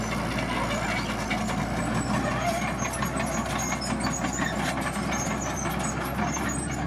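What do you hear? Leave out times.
Komatsu D41PX crawler bulldozer's diesel engine running under load as it pushes dirt and rock.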